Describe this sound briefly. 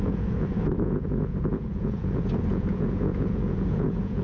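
Wind rushing over the microphone of a camera on a road bike racing at about 30 mph, a steady low rumble throughout.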